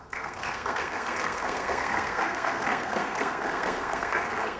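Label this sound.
applause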